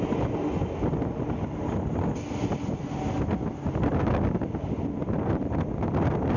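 Steady rumble of a MEMU train's coaches running on the rails, mixed with wind buffeting the microphone held at the open window of the moving train. A brief brighter rush of wind comes about two and a half seconds in.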